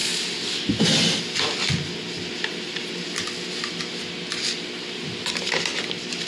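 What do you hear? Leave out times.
Irregular plastic clicks, taps and rustles as an auto-darkening filter cartridge is handled and fitted into a welding helmet shell, over a faint steady hum.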